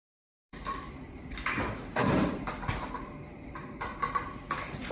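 Kick scooter rolling and clattering on a concrete garage floor, with several sharp knocks of the deck and wheels striking the floor, the loudest about two seconds in.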